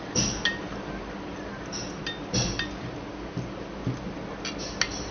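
Stainless steel bowls clinking and knocking lightly, several separate times, as they are handled and set down while their insides are brushed with oil.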